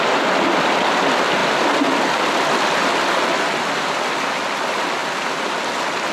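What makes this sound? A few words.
stream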